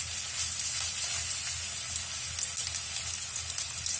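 A besan-coated peanut kabab sizzling steadily in hot refined oil in a frying pan, with scattered crackles and a sharp pop near the end.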